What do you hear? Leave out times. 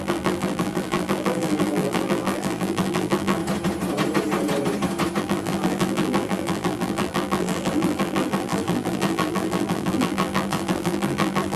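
CNY E900 computerized embroidery machine stitching a design, its needle running in rapid, even strokes with a steady motor hum.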